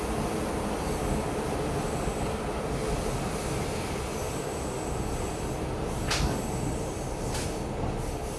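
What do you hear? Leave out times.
Suburban passenger train running along the line, heard from inside a carriage: a steady rumble of wheels on rails with occasional clicks.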